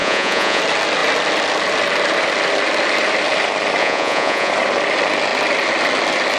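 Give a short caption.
Electric rug-dusting machine (a motorised rug beater) running as it is pushed across a rug: a loud, steady mechanical noise.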